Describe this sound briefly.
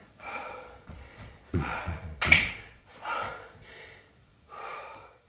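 A woman breathing hard and gasping.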